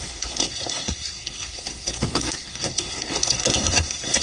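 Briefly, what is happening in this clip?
Scattered light clicks and taps at an irregular pace, a few louder knocks among them, with a steady high-pitched insect drone underneath.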